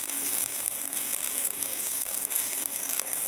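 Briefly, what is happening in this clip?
Stick welding arc from a 1/8-inch 7018 electrode at 100 amps on carbon steel pipe, a steady crackle as a cap pass is laid.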